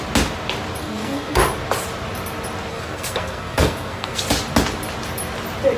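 Kicks and gloved punches landing on a hanging Everlast heavy bag: three heavy thuds about two seconds apart, with lighter smacks in between.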